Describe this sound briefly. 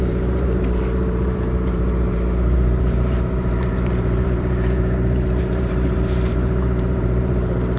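Sportfishing boat's engine running steadily, a constant low hum.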